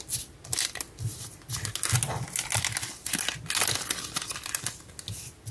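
Paper stickers and their plastic packet rustling and crinkling as they are handled, in many short, irregular scrapes and rustles.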